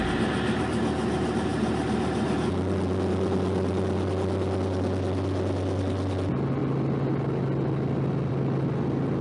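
Robinson R44 helicopter's piston engine running steadily on the ground, heard from inside the cabin. The sound changes abruptly about two and a half and six and a half seconds in.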